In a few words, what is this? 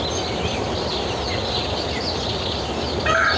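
rooster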